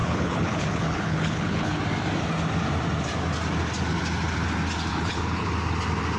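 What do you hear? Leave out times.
Mahindra Arjun tractor-mounted combine harvester running steadily as it cuts paddy: the tractor's diesel engine drone under a continuous rattle of the header and threshing machinery.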